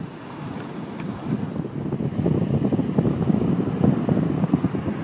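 Wind buffeting the microphone over surf breaking on the shore, the gusts growing louder about halfway through.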